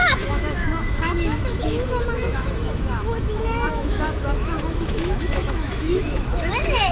essen, city park, playground
At a children playground in the city park in the early evening in late spring time.
Projekt - Klangpromenade Essen - topographic field recordings and social ambiences
Essen, Germany, 9 June 2011, ~23:00